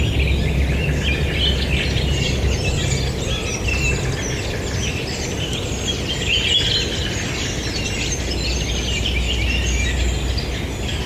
On saturday I went to to natural geomorphologic reserve in hope to escape men made noise...failed. the hum of highway, even in quarantine times, is prevailing...